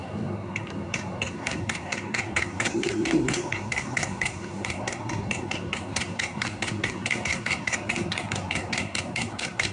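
Fast, light clicking of a pin punching holes through aluminium foil stretched over a clay hookah bowl, several pricks a second, starting about half a second in.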